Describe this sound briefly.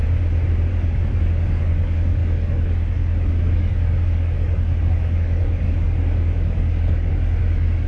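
Steady low drone of a Piper PA-28's engine, propeller and airflow heard inside the cabin, with the engine throttled back for a glide approach after a simulated engine failure.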